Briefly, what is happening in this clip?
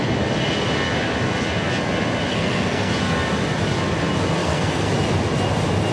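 Airliner engines: a fainter engine sound with shifting whines.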